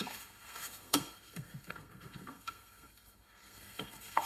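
Scattered light clicks and taps of kitchen utensils handled at a stainless steel mixing bowl, with a sharper knock near the end.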